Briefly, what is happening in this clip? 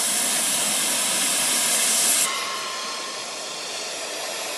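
Model jet turbine running at a steady speed: a loud rushing hiss with a high, steady whine.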